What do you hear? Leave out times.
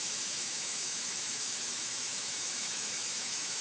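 KOMO CNC router running as it machines a curved wooden headboard piece, giving a steady, loud hiss with no breaks.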